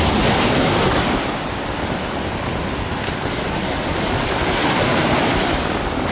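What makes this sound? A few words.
ocean waves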